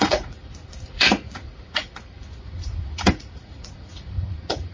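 Hand tools being handled against metal: a handful of sharp, separate clacks, the loudest about a second in, with fainter ticks between.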